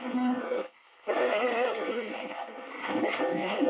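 Radio static from a receiver's speaker while scanning CB channels in narrowband FM. There is a short drop-out about a second in, then a steady tone over the hiss for about a second.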